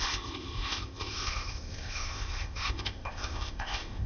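A screwdriver tip scraping rust and burnt residue out of the heating-element grooves of a metal griddle hot plate, in a run of uneven rasping strokes.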